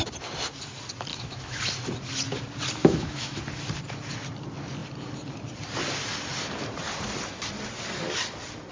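Rustling and rubbing handling noises with scattered clicks and one sharp knock about two and a half seconds in, over a faint low hum; it gets quieter near the end.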